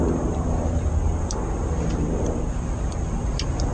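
Steady low rumble of distant traffic, with a few light, sharp clicks from a Pohl Force Mike One folding knife being handled and its blade closed. The clearest clicks come about one and a half seconds in and again near the end.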